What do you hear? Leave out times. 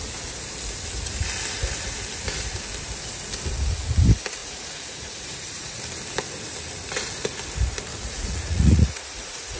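Pork chops sizzling on a hot grill grate, a steady crackling hiss of fat and juices on the heat. A few short low bumps break in.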